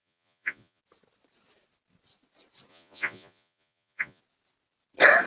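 A few faint, sharp computer mouse clicks, three of them spread over several seconds, against a near-silent room. A short breathy noise near the end.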